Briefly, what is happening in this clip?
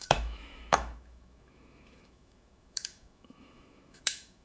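Pin punch and small metal parts of an airsoft pistol frame being handled during disassembly: a string of sharp, irregular clicks and taps.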